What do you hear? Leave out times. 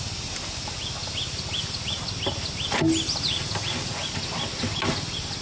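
Irregular sharp knocks and taps of hand work on green bamboo: a notched bamboo post being worked and a bamboo pole knocked into place in it.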